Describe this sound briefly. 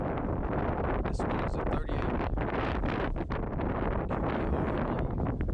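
Wind buffeting the camera microphone: a loud, steady low rumble broken by irregular gusts.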